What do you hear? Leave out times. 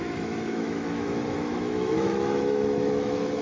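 Tohatsu outboard motor on a small skiff running past.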